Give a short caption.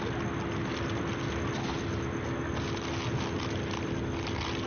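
Steady night ambience: a constant low hum of distant machinery, with a high, evenly pulsing insect trill above it.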